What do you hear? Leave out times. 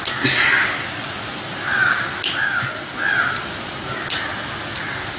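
Five sharp clicks spread through as the power bank's metal battery cells and plastic cell holder are handled.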